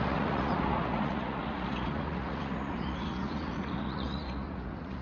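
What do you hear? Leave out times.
Outdoor background rumble with small birds chirping faintly now and then.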